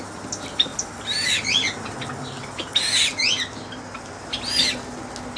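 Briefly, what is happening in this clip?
Small aviary birds chirping: many short, high calls scattered through, some close and some further off.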